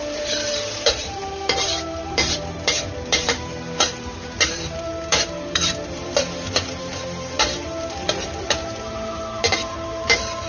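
Metal wok spatula stirring, scraping and tapping against a metal wok as eggs fry and are scrambled in hot oil, with a steady sizzle. Sharp clinks come irregularly, roughly one or two a second.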